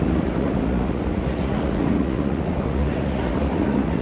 Montparnasse, RadioFreeRobots, lost in subway
Paris, France